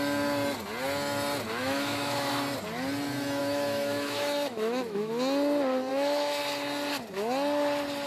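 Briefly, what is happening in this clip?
Ski-Doo mountain snowmobile's two-stroke engine revving as it drives through deep powder.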